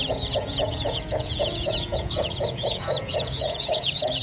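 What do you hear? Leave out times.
A crowd of newly hatched chicks peeping loudly and without pause, dozens of high chirps overlapping.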